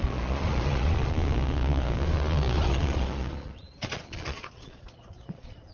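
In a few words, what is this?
traffic, birds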